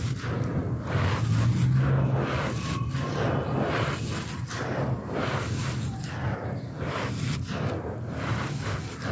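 Loose fine gravel and grit crunching as hands press into a heap, scoop it up and let it pour back through the fingers, in a run of irregular gritty scrapes roughly one a second.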